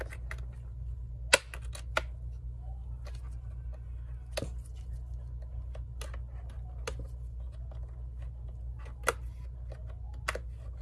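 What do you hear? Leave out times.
Sharp plastic clicks and snaps as a plastic pry tool works the one-piece screen bezel of a Lenovo Legion Y740 laptop loose from its clips.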